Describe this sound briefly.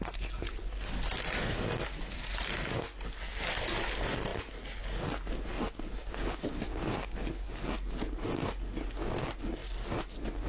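Frozen shaved ice being bitten and chewed, a dense, continuous run of crisp crunches.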